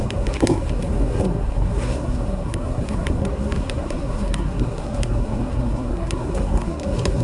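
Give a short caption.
Car driving slowly over a rough dirt track, heard from inside the cabin: a steady low engine and tyre rumble with frequent small knocks and crackles as the tyres go over stones and bumps.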